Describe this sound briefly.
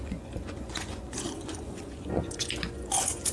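Close-miked chewing of crisp food.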